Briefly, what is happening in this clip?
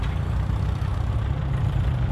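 Engines of several vintage David Brown Cropmaster tractors running steadily as the tractors drive along in a line.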